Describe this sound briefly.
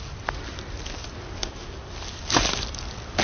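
Footsteps in dry leaves.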